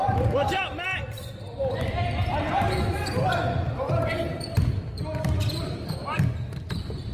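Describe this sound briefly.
Basketball game in an echoing sports hall: the ball bouncing on the wooden court amid players' and spectators' indistinct shouts.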